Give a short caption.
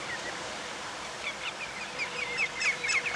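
A flock of waterbirds calling.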